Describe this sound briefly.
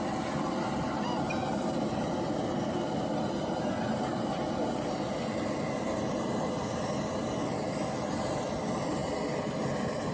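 Steady outdoor street noise: a continuous, even rumble and hiss with no distinct events, typical of traffic background.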